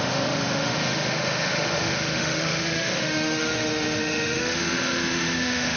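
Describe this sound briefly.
Snowmobile engines running.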